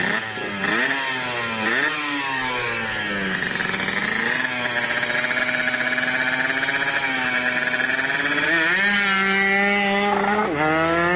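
Kawasaki Ninja drag bike engine revving hard: the pitch climbs and drops back a few times at the start, then holds high and steady for several seconds, rising again near the end with one brief dip.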